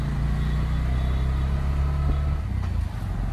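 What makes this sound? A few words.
vehicle engine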